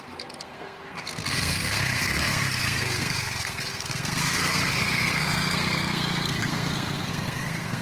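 Small motorcycle engine running as the bike rides along, a steady low drone that comes in loudly about one and a half seconds in, with wind rushing over the microphone.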